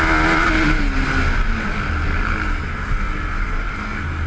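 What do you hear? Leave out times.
Can-Am DS450 quad's single-cylinder four-stroke engine running hard at race pace, its pitch rising and falling with the throttle, heard from a helmet camera, with knocks from the rough dirt track.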